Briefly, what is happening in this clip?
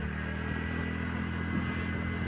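Motor scooter engine running steadily at riding speed.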